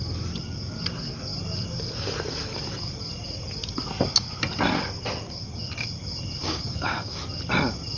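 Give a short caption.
Steady chorus of night insects.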